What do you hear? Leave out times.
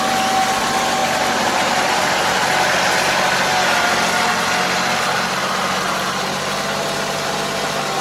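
Kubota KL270 semi-crawler tractor's diesel engine running steadily as it pulls a Kobashi 3-metre harrow through a flooded rice paddy, puddling the mud.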